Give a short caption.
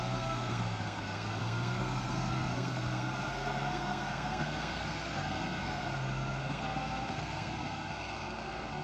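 Kubota M6040SU tractor's diesel engine running under load while plowing, its pitch wavering up and down as the load changes.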